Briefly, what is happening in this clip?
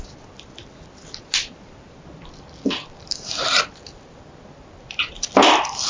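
A series of sharp knife strokes on a wooden cutting board, ending in a quick run of cuts, as a block of tofu is cut.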